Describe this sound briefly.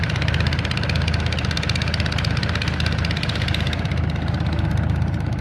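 Kubota L4018 tractor's diesel engine running steadily as the tractor works slowly through a flooded rice paddy with its rear rotary tiller.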